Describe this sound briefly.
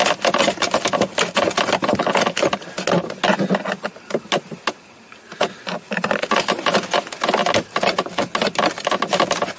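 A long screwdriver turning a screw at a glove-box hinge: a fast, dense run of clicks and rattles.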